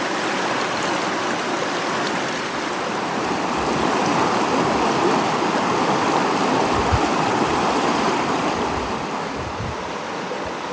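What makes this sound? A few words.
stream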